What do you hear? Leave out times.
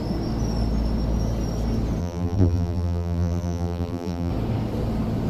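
Tokyo Metro Ginza Line subway car running into a station, heard from inside the car.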